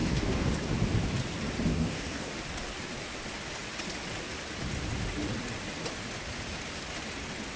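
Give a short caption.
Heavy rain falling steadily.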